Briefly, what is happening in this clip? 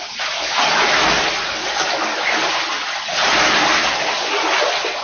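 Bathwater scooped with a bowl and poured over a dog standing in a filled bathtub, splashing again and again, with the water in the tub sloshing between pours.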